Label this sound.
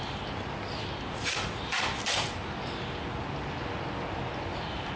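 masking tape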